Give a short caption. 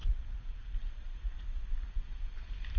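Low, fluttering rumble of wind and movement on a camera microphone strapped to a walking dog's back, with a few faint clicks.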